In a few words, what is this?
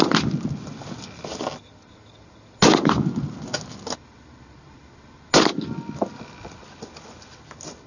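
muzzleloader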